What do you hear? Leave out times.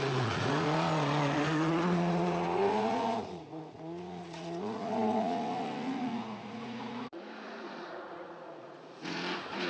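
Rally cars on a gravel stage, one after another: engines revving hard and dropping back with each gear change and lift-off, with tyres scrabbling on loose gravel. Two abrupt cuts switch between cars.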